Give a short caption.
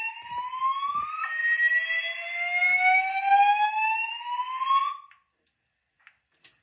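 Wheelock speaker strobe sounding an EST voice-evacuation alarm tone: two slow rising whoop sweeps.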